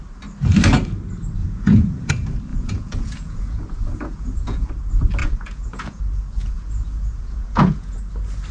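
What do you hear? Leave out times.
A Mirror dinghy's gaff mainsail being hoisted by hand: irregular rustling and scraping of sail cloth and rope.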